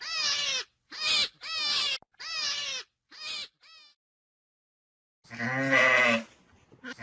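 A run of five short, high, quavering squeals, then a sheep bleating twice near the end with long, wavering bleats.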